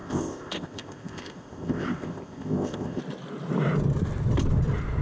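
Drift-boat oars rowing in the river: blade strokes swishing and splashing in the current, with scattered knocks from the oars and boat fittings. It grows louder about three and a half seconds in as a stroke splashes close by.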